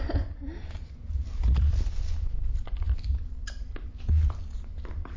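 Footsteps in flat slide sandals on a wooden parquet floor: irregular clicks and slaps of the soles, with dull low thumps from the steps and the handheld camera being jostled.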